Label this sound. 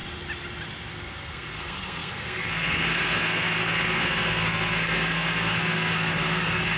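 machine hum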